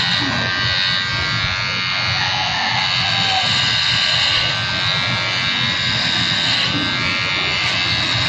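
Electric hair clippers buzzing steadily as they are run through the hair at the side of the head, the buzz brightening and dulling a little as the blade meets the hair.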